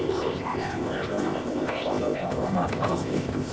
Strada Michael Weiss, Brașov, Romania - 2020 Christmas in Brasov, Transylvania, Crowded Main Street
A crowded main street on Christmas. In the distance a church bell rings for the hour. Recorded with Superlux S502 Stereo ORTF mic and a Zoom F8 recorder.